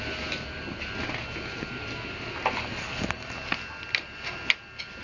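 Métro train running, heard from inside the car: a steady low rumble with a thin high whine, slowly fading as the train slows. Several sharp clicks and knocks in the second half.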